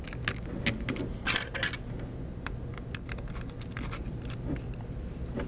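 Scattered small clicks, taps and rattles of 3D-printed plastic parts and a small metal bolt, washer and nut being handled and fitted together as a cooling fan is mounted onto a printer's carriage, over a steady low hum.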